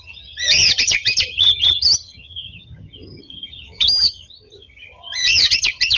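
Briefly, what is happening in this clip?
Oriental magpie-robin (kacer) singing in full voice.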